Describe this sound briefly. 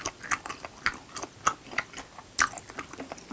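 A person chewing a mouthful of raw honeycomb: irregular sharp wet clicks and crackles throughout.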